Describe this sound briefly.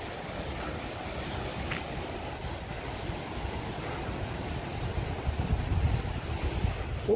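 Steady rushing roar of the Yumbilla waterfall's falling water, with gusts of wind buffeting the phone microphone at times.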